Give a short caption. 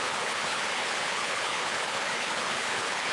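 Steady, unbroken rush of a powerful 21-metre waterfall crashing down over rock.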